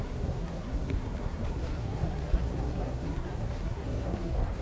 (description in English below)
Op de scooters na is dit een heel rustig hofje, de scooters gebruiken deze plek als sluiproute. Veel mensen vinden het geluid van de scooters storend, wellicht vanwege de associatie met het soms roekeloze rijgedrag in Amsterdam.
Beside the scooters that pass by, this is a very quiet courtyard, the scooters use this street to squeeze the way. Many people find the sound of scooters disturbing, perhaps because of its association with the sometimes reckless driving in Amsterdam.